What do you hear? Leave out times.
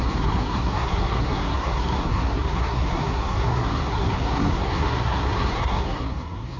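Day cab semi truck's diesel engine running steadily.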